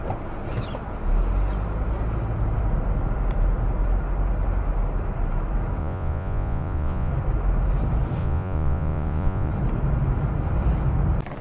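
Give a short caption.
Steady road and engine noise of a moving car heard from inside the cabin through a dashcam microphone.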